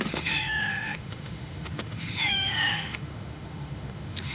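A tortoiseshell cat meowing three times, each meow under a second long, the last near the end.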